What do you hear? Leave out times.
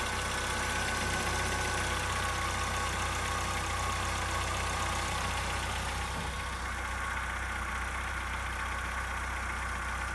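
VW Golf 3 1.6i AEE four-cylinder petrol engine idling steadily.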